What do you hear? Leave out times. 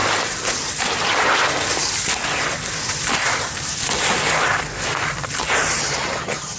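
Crumbled sand-cement crushed in the hand and dropped back into a bowl of grit: a continuous gritty crunching and trickling, with several louder pours.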